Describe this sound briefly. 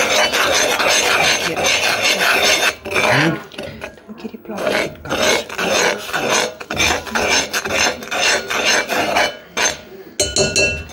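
A metal spoon scrapes and rasps against the bottom of a pot in quick repeated stirring strokes, working a gritty mix of sugar and honey that has not yet fully melted.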